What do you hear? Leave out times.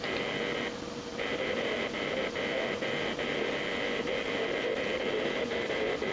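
Electric hair clipper buzzing steadily as it shaves a head down close.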